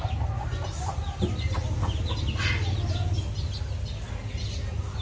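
Chickens clucking in the background, with one louder call about two and a half seconds in, over a steady low hum.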